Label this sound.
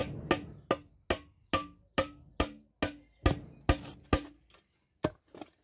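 hammer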